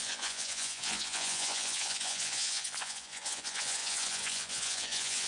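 Plastic packaging crinkling and crackling continuously as a trading-card starter pack's contents are handled and pulled out.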